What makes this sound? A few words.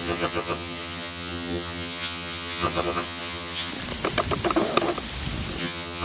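grass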